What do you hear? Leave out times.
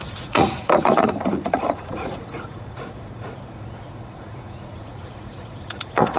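A dog on a wooden deck, its claws and a wooden stick in its mouth knocking on the boards.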